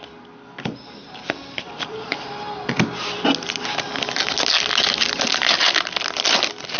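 Foil trading-card pack wrapper crinkling loudly for several seconds, from about two and a half seconds in, as it is handled and opened. A few light clicks of cards being handled come before it.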